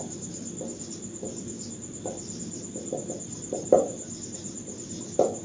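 Marker pen writing on a whiteboard in short strokes, with two sharper taps about four and five and a half seconds in. Behind it runs the steady high trill of a cricket.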